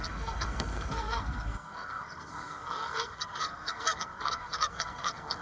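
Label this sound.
waterbirds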